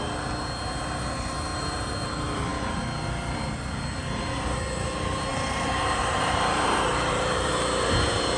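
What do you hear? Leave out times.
Milwaukee Fuel cordless polisher running with a foam pad against an aluminum truck wheel.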